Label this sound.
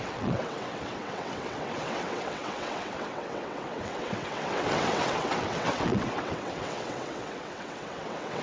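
wind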